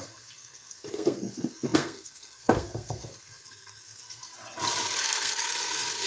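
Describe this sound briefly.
A wooden spoon knocking and scraping as tomato and pepper paste is scooped from a jar and a plastic tub into an aluminium pressure-cooker pot, in a series of short taps and clicks.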